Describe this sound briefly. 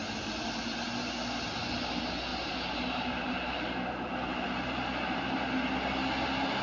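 Diesel engines of two light trucks labouring up a steep grade, growing steadily louder as the trucks approach and pass close by.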